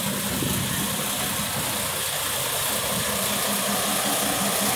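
Heavy truck's diesel engine idling steadily.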